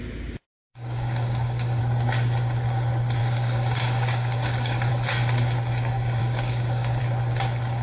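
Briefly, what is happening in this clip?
Electric fireplace log insert playing its simulated wood-fire crackle.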